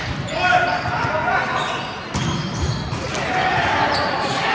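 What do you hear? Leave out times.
Volleyball play in an indoor gym: the ball is struck and hits the court in sharp irregular impacts.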